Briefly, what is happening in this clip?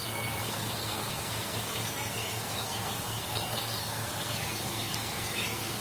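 Many songbirds singing in a dawn chorus over a steady low hum.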